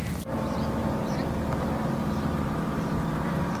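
A steady motor hum made of several held tones, starting sharply about half a second in and cutting off just before the end.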